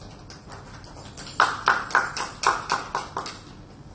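Scattered hand clapping from a small audience: a few faint claps, then about two seconds of louder, uneven claps at roughly four or five a second that die away before the end.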